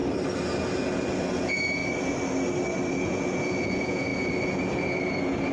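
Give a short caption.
Yellow JR West 115 series electric train running past and pulling away, with a steady rumble of motors and wheels on rail.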